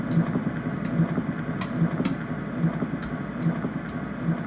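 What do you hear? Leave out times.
Free-improvised drums and guitar: irregular, sharp percussive clicks scattered over a dense, noisy sustained texture.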